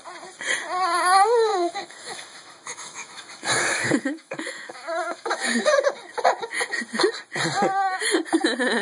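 Baby laughing and squealing while being tickled. There are several bouts of high, wavering squeals and breathy laughs.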